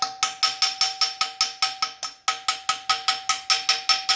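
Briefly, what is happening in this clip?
Hand wire brush scrubbing bare steel on a Ford Model T frame rail.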